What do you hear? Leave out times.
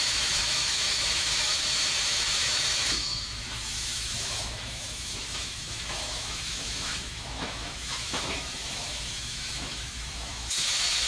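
Compressed-air paint spray gun hissing steadily as it sprays basecoat.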